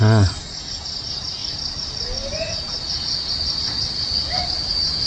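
Steady, rapidly pulsing chorus of night crickets, with wind rumbling on the microphone and building toward the end.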